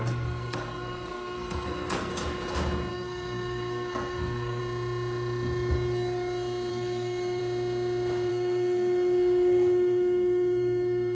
Soundscapes > Indoors
recorded the baler with my iPhone again at work. Who knows, maybe I'll do a 5th.
crushing, cardboard, mechanical, machinery, industrial, crush, factory, machine, box, machiner, baler